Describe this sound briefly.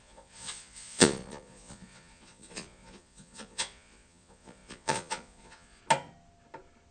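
Scattered clicks and knocks of a Klein stubby 6-in-1 screwdriver and the hand working against the sheet metal inside a gas furnace, trying to back out the tight flame-sensor screw.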